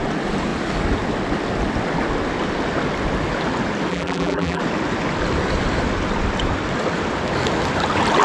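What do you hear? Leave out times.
Steady rush of a river's current flowing past a wading angler, heard close to the water surface.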